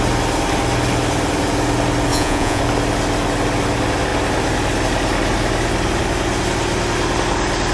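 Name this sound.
crane engine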